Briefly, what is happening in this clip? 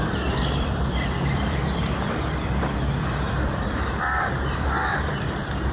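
Crows cawing.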